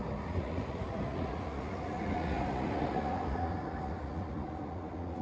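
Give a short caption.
Electric tram running along street track, its drive whining and rising in pitch as it gets under way.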